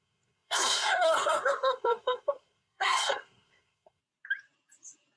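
A person's vocal outbursts reacting to hands held in ice water: a long, breaking cry, then a short yelp that rises and falls in pitch.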